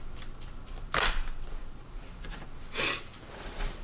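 A large laptop being handled: a sharp plastic clack about a second in, then two short scraping sounds.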